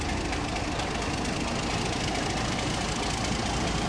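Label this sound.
diesel train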